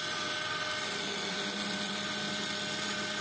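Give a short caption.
Wood lathe running while a hand-held turning chisel cuts a spinning wooden spindle.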